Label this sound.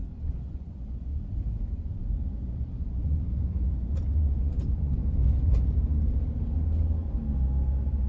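vehicle interior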